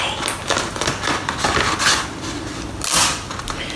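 Paper plates crinkling and small clicks of handling as strips of sticky tape are pressed around their rims, with one short, louder rip of tape about three seconds in.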